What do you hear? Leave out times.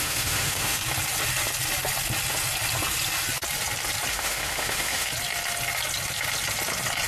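Flour-dusted fish pieces frying in hot oil in a frying pan: a steady sizzle with scattered pops and crackles.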